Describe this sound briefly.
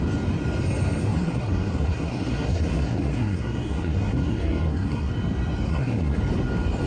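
Union Pacific double-stack intermodal well cars rolling past at close range: a steady rumble of steel wheels on the rails, with a faint high ringing tone held over it.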